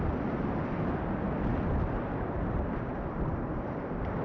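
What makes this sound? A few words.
river rapids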